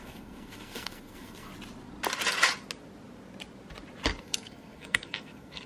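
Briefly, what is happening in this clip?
Small clicks and clinks of a metal fork and a plastic tub on a ceramic plate at a table.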